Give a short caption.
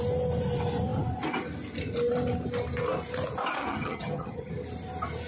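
SHS 81 hydraulic rock breaker on a Tata Hitachi 200 excavator working its chisel into rock. Irregular sharp metallic clinks and knocks ring out over the excavator's steady machine hum.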